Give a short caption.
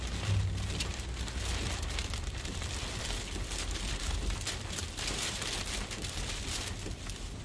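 Heavy rain hitting a moving car's windshield and roof, heard from inside the car as a steady hiss over a low road rumble.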